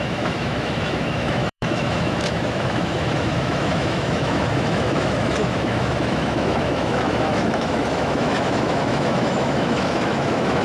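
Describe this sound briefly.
A preserved British Rail Class 20 and Class 25 diesel locomotive running light past at slow speed, their English Electric and Sulzer diesel engines running.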